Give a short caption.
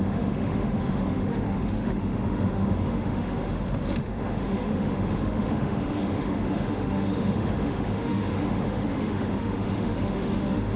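Car engine and tyre road noise heard from inside the cabin, running steadily while driving at a constant speed.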